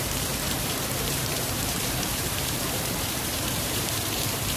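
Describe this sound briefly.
Steady heavy rain.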